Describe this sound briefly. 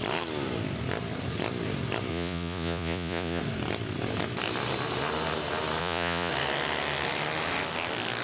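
Supermoto pit bikes' small single-cylinder four-stroke engines racing past, their pitch repeatedly rising and falling as the riders rev hard and shift through the gears.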